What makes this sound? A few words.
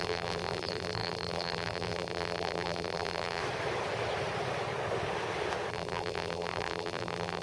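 ambient noise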